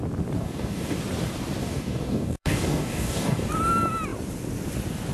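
Sea waves washing onto the shore, with wind buffeting the microphone. The sound drops out for an instant about two and a half seconds in, and a brief high call is heard about a second later.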